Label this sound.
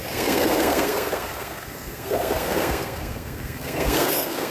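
waves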